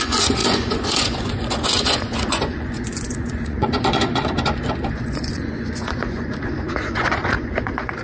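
Irregular clicks, knocks and rattles of a hand working in a Coca-Cola vending machine's plastic push-flap delivery bin to take out a drink bottle, with a sharp knock about seven and a half seconds in.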